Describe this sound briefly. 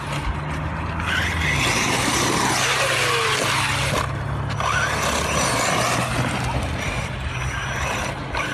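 A 6S brushless electric RC car's motor whining up and down with the throttle, with its tyres spraying dirt.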